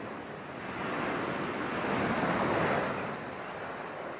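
Rushing jet-engine noise of a Harrier prototype close to the ground, swelling about two to three seconds in and then fading.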